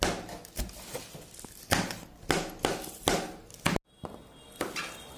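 Kitchen knife chopping green chillies on a cutting board: a series of sharp knocks, about eight, as the blade strikes the board at an uneven pace.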